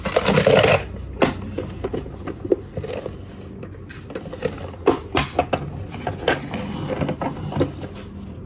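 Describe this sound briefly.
Large plastic toy train handled on a wooden tabletop: scattered clicks and knocks of plastic parts, with several short scraping or rolling bursts.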